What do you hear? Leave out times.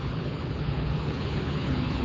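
Steady low rumbling noise.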